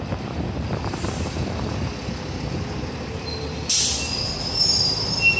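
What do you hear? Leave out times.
Loud low rumble of a passing vehicle.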